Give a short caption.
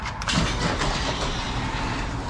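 Motorised overhead garage door set running from its wall push-button control: a couple of faint clicks.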